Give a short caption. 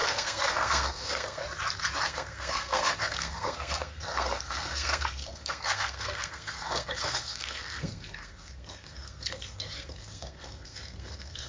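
Newborn pit bull puppies suckling at their mother's teats: an irregular patter of small wet smacking and clicking sounds.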